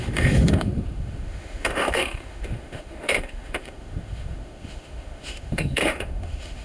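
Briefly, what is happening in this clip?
Wooden five-bar field gate being opened and closed by hand.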